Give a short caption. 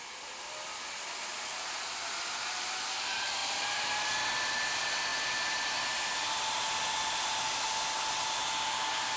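Large DC cooling fan running from a bench power supply at about 60 V.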